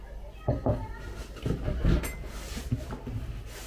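Tea being sipped from a glass mug, then light knocks and clinks as the mug is set down on the table and a spoon is picked up; the sharpest knock comes about a second in.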